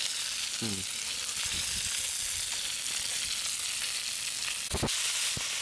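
Fresh pork belly sizzling in a frying pan on a portable gas burner, a steady high hiss. A short knock about five seconds in.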